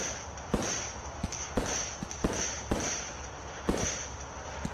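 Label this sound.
firework cake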